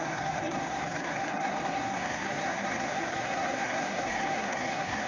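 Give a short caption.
CNC-converted mini lathe running under program: a steady spindle motor hum with the stepper motors' held tones, which shift in pitch several times as the carriage feeds. A two-flute end mill is drilling and boring aluminum.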